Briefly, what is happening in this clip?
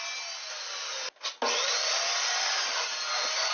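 Evolution Rage2 carbide-blade chop saw cutting through steel tubing and flat strap, about five separate cuts.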